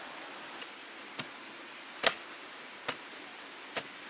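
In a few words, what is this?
tool strikes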